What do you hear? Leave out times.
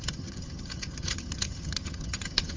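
Bonfire crackling: a dense, irregular run of small pops and snaps.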